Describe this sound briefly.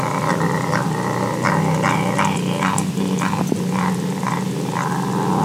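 A cat growling low and continuously while eating a piece of raw pork.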